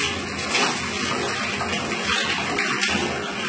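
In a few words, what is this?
tap water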